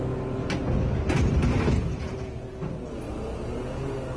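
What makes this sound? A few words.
truck engine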